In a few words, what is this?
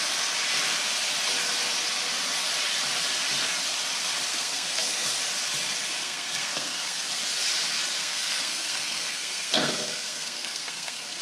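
stir-fry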